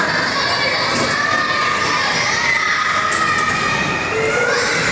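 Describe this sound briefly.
Many children's voices shouting and playing at once, a steady din of overlapping chatter and calls echoing in a large indoor hall.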